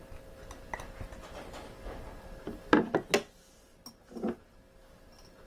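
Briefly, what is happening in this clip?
Kitchen utensils knocking and clinking against cookware in a run of light, fairly regular taps.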